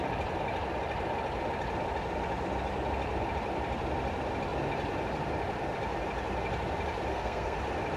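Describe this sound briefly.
Class 33 diesel locomotive's Sulzer eight-cylinder engine idling steadily while the locomotive stands still.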